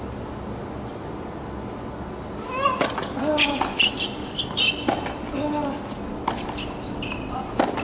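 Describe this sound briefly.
Tennis rally on a hard court: rackets striking the ball and the ball bouncing, sharp pops at irregular intervals, mixed with short voice sounds. Later on, a run of lighter, evenly spaced ticks.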